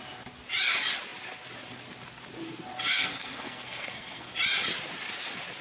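Acorn woodpecker giving harsh, raspy calls, four separate calls about one and a half to two seconds apart.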